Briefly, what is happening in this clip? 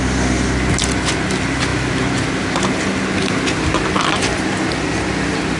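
Pink glitter slime squeezed and pressed under a hand, giving scattered small wet clicks and pops.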